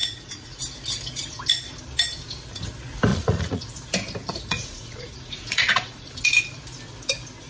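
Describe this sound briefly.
Kitchenware being handled: a spoon, a glass bowl and metal pot lids clinking and knocking in many short taps.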